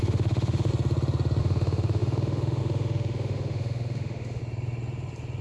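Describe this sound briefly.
A motor vehicle passing on the road beside the grass.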